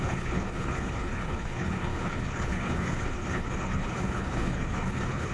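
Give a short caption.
A light aircraft's engine and propeller run as a steady, unchanging drone in flight, mixed with the rush of air past the camera mounted outside the plane.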